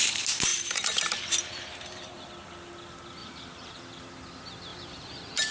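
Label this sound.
rifle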